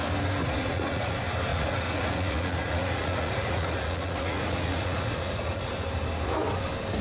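Ambient performance soundscape: a steady hiss over a low rumble, with short insect-like chirps repeating high up about once a second. A brief louder sound stands out near the end.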